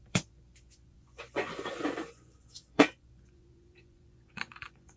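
Handling noise from a camera being moved and propped in a new spot: a sharp knock shortly after the start, a brief rustle, a louder knock about three seconds in, then a few light clicks near the end.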